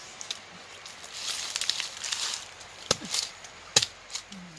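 Dry leaves rustling and crackling, then a few sharp knocks, the loudest about three and a half seconds in, as a small whole watermelon is struck against a stone to break it open.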